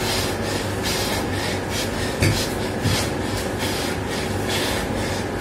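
A man breathing hard in quick, rhythmic puffs, about two to three breaths a second, while pumping out push-ups in a burpee set. There are two soft thumps about two and a half and three seconds in, over a low steady hum.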